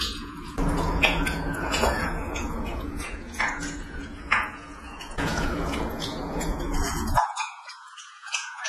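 People eating rice and chicken curry by hand: chewing and mouth sounds, with irregular small clicks of fingers and food against steel plates.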